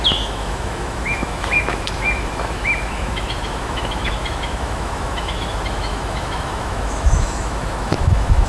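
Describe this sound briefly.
Wild birds chirping and calling in short notes and quick sweeps over a steady low rumble.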